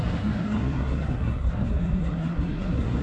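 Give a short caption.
Car and traffic noise.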